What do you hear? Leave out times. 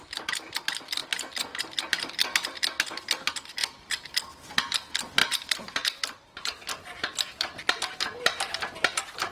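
A shop press being worked to push a new front hub bearing into an ATV steering knuckle.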